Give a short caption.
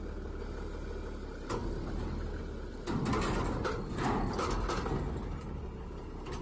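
Farm tractor engine running.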